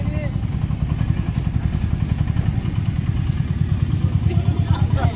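Motorcycle engine idling, a rapid low throb that grows louder near the end, with people talking over it.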